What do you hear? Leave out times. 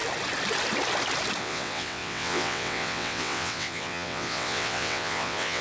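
Small river waves lapping and splashing at the water's edge, an irregular watery wash with no letup.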